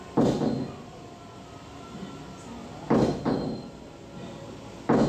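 Three loud, sharp knocks at uneven intervals, each dying away quickly, over a steady low background.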